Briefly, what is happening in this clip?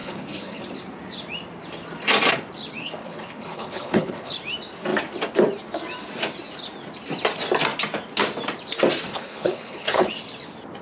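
Hard plastic knocks and clacks from a car's air filter box being fitted into the engine bay and its cover pressed into place.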